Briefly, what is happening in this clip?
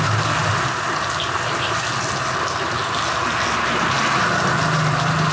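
Steady sizzling hiss from a hot wok as wet leafy greens and shredded cabbage hit the oil and are turned with a metal spatula.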